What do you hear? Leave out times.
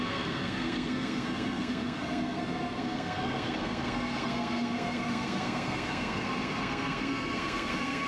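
FEX Airport Express double-deck electric train pulling out of an underground station platform. Its rolling noise is steady, and an electric drive whine rises in pitch as it speeds up.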